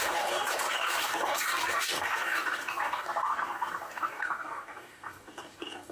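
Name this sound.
gas magazine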